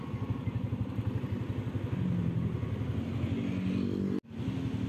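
Motorcycle engine running with a steady throbbing pulse; a second engine note rises about one and a half seconds in and holds until the sound cuts out for an instant near the end.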